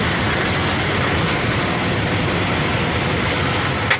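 Steady, loud cabin noise inside a single-engine light plane in flight during a forced descent. A little after four seconds there is one sharp knock, and the noise then drops away.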